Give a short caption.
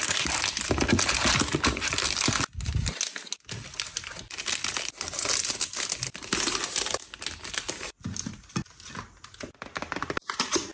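Plastic chocolate-bar wrappers crinkling and rustling as the packets are handled and set down one after another on a ceramic platter, with light clicks and taps between the rustles.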